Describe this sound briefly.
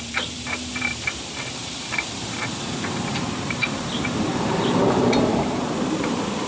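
Scattered small metallic clicks and taps as a brake caliper mounting bolt is fed in and threaded by hand, over a steady background hiss.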